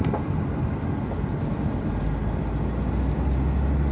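Honda Fit driving, heard from inside the cabin: steady engine and road rumble. A single short click comes just after the start. The low drone grows stronger about three seconds in as the car gathers speed.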